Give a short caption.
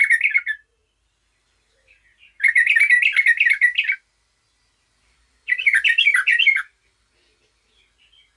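Yellow-vented bulbul (trucukan) singing.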